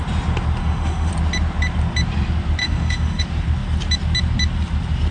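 Handheld metal-detecting pinpointer beeping in short bursts as it is probed into a dig hole, signalling metal close to its tip. The beeps start about one and a half seconds in and come faster toward the end, over a steady low rumble.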